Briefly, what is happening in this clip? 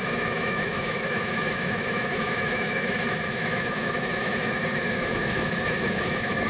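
1949 Bolinder-Munktell BM20 tractor engine running steadily under a strong hiss.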